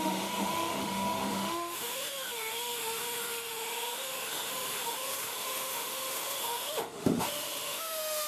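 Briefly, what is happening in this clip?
Corded 7-inch variable-speed rotary polisher/sander spinning a 6-inch orange nylon-bristle abrasive cup brush against rusty, painted sheet steel, scrubbing the engine bay down for paint prep. The motor whine wavers up and down as the brush is pressed into the metal, with a few brief knocks as it catches.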